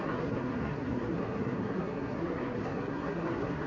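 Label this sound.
wind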